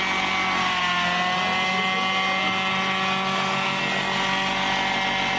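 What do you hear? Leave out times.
Small high-revving engine of a homemade coaxial personal helicopter.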